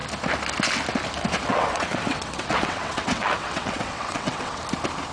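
Hoofbeats of a Morgan x Clydesdale cross cantering on arena sand, a quick run of dull thuds in the rhythm of the stride, fading somewhat in the second half as the horse moves away.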